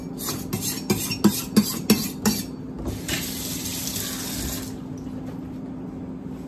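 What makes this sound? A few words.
knife sharpening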